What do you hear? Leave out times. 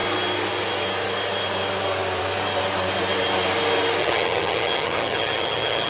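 Upright bagless vacuum cleaner running steadily on a rug, a constant motor drone with a thin high whine, its pitch wavering slightly as it is pushed back and forth.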